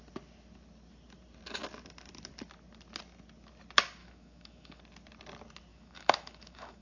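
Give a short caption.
Stiff clear plastic toy packaging crackling and crinkling as it is handled and cut with scissors, in a few separate sharp crackles with quiet stretches between.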